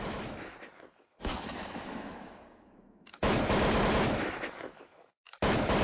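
Four bursts of rapid automatic gunfire, each a second or two long, starting abruptly, the loudest about three seconds in.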